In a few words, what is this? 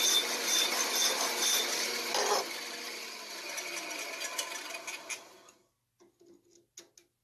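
drill press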